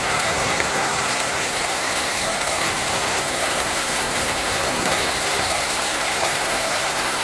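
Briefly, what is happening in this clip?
Sliced onions, peppers and tomato frying in oil in a cast-iron pot over a wood fire: a steady sizzling hiss.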